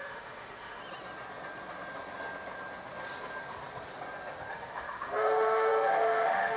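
Distant approaching train, a faint rumble that slowly grows louder. About five seconds in, the locomotive sounds a loud, multi-tone chord whistle that holds steadily.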